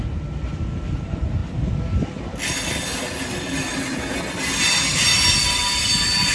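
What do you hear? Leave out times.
Comeng V set double-deck electric train running with a low rumble.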